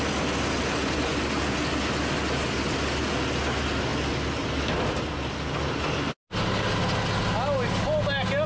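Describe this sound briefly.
International 1086 tractor's six-cylinder diesel running steadily under load, powering a New Idea 486 round baler.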